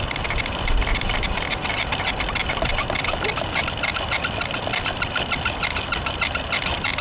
Tempelhof, Berlin, Deutschland - wind wheel
Berlin Tempelhof, windy autumn day, improvised wind wheel
(SD702, Audio Technica BP4025)